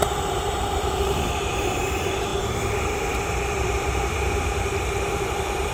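TIG welding arc burning steadily at about 105 amps on a corner joint: an even hiss with a low hum and a faint steady tone.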